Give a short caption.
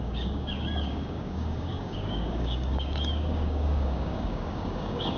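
Outdoor urban ambience.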